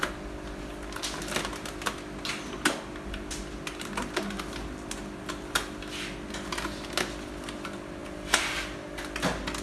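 Inflated plastic fish-transport bag crinkling and rustling in irregular clicks and crackles as its twisted neck is bound tight with a rubber band.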